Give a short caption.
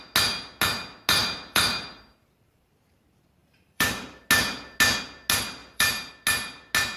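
Blacksmith's hand hammer forging red-hot iron on an anvil: a few light taps.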